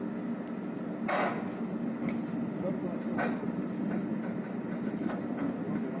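Heavy-haulage low-loader truck carrying a tram, engine running steadily, with sharp knocks: a loud one about a second in, another about two seconds later and a few fainter ones after.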